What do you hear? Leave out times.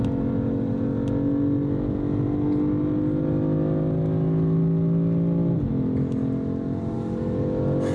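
BMW engine heard from inside the cabin on a fast lap, pulling hard with its pitch climbing steadily and dropping sharply at each upshift.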